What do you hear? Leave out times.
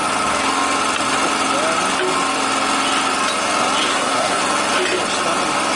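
Small electric motor of a tinsmith's equipment running steadily with a whine.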